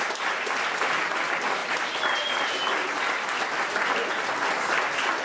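An audience applauding steadily, with a short high whistle about one and a half seconds in.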